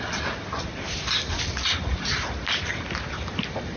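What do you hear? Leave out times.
A kitten sniffing right at the microphone: scattered faint clicks.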